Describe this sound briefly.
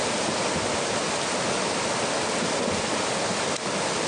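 Karst spring welling up from underground into a shallow pool, its water gurgling and churning steadily.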